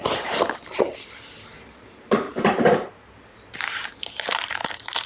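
Cardboard trading-card box handled and its lid lifted, with light scrapes and taps. After a brief gap, a plastic pack wrapper crinkling and tearing, loudest near the end.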